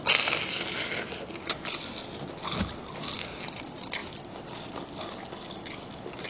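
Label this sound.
chewing food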